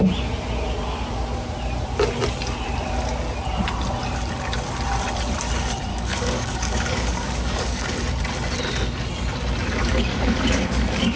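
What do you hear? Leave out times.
Plastic containers handled.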